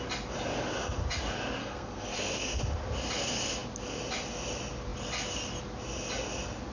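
A person breathing close to a phone's microphone, soft hissy breaths at about one a second.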